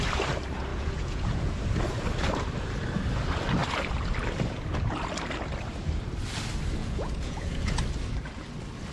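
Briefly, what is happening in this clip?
Wind rumbling on the microphone, with many short rustles and crackles of wet grass and water weeds as a hand pushes through them to a wire-mesh fish trap in shallow water, and some water noise.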